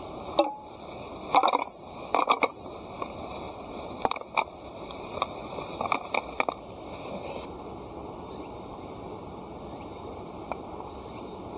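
Campfire wood crackling and popping in irregular sharp snaps, busiest in the first half and dying away after about seven seconds, over a steady background chorus of insects.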